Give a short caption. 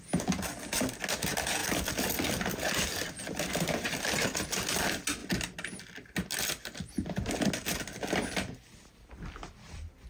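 Small brush scrubbing carbon fouling off the metal of a Colt Frontier Scout .22 revolver.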